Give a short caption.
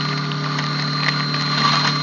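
CNC milling machine cutting an aluminum part: a steady hum and a steady high whine, with a noisy haze and many small scattered ticks.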